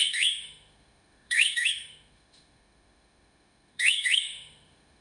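Cockatiel calling three times, about two seconds apart: loud, shrill calls, each a quick pair of rising notes.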